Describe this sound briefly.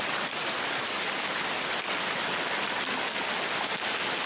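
Steady rain falling on forest leaves, an even patter with a few louder individual drops ticking close by.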